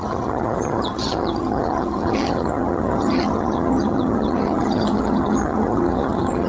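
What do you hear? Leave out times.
Scattered short bird chirps and calls, some sliding quickly in pitch, over a faint steady low hum of outdoor background.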